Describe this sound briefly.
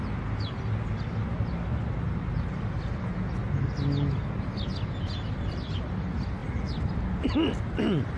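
Small birds chirping faintly over a steady low rumble outdoors.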